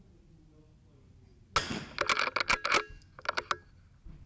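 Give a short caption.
Sharp cracks of .22 LR rimfire rifles firing.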